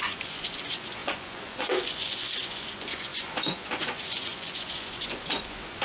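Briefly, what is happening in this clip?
Paintbrush strokes on paper, soft scratchy brushing with scattered light taps and knocks of the brush.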